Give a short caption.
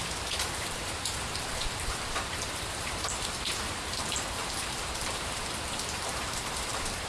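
Steady rainfall with many sharp individual drop ticks scattered through it.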